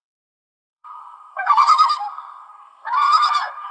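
A steady high whistle-like tone starts about a second in, with two loud warbling, bird-like calls over it. They come about a second and a half apart.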